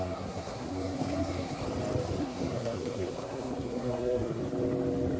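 Several jet skis running at speed across the water: a steady engine drone with overlapping whines at different pitches. The sound changes abruptly near the end.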